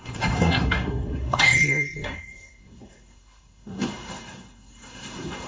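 A wooden bedroom door pushed shut: a sharp latch click about a second in, with a short ringing tone after it. Then soft rustling as a person climbs onto a bed.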